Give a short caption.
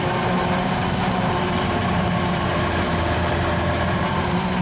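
Kubota DC93 combine harvester at work cutting and threshing rice. Its diesel engine and threshing machinery run steadily under load, the pitch rising and falling slightly.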